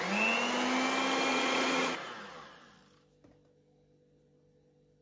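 Electric hand mixer switched on in a bowl of whole eggs: its motor whine rises in pitch as it spins up, holds steady for about two seconds while the beaters whip the eggs, then dies away as it stops.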